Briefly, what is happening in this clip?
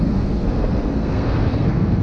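Kawasaki Ninja 250 FI's parallel-twin engine running at road speed under heavy wind noise on the microphone.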